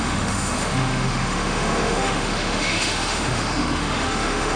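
Automated side-loader garbage truck with its diesel engine running while its hydraulic arm grips and lifts a wheeled trash cart.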